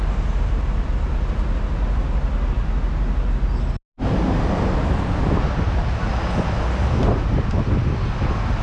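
Steady low rumble of a moving vehicle with wind on the microphone. The sound cuts out completely for a split second about three and a half seconds in, then returns with uneven gusty buffeting.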